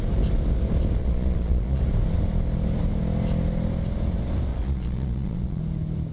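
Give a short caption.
Kawasaki Ninja 650 parallel-twin with an aftermarket Yoshimura Alpha exhaust accelerating.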